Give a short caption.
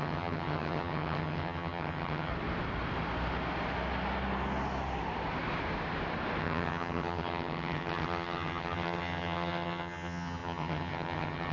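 Heavy diesel lorries and other traffic driving round a roundabout: engines pulling under load over steady tyre noise.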